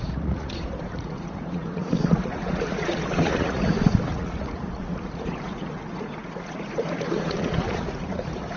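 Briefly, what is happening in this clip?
River current running high and flowing steadily.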